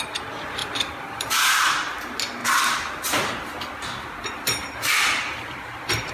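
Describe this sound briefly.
Stainless steel tuna missiles being handled on a wooden table: irregular metal clicks, clinks and scrapes from the latch, handle and hook arms.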